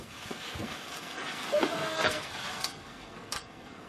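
Tree branches being cut back with a hand pruning saw: a rough rustling and scraping of wood and leaves, loudest about two seconds in, with a few sharp clicks near the end.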